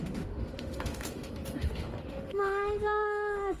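Station and carriage noise with clicks, then from about halfway through a dog whining in long, high, drawn-out notes.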